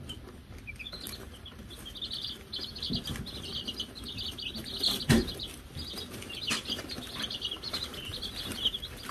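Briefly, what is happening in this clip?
A brood of Wyandotte chicks peeping, a constant stream of short high chirps.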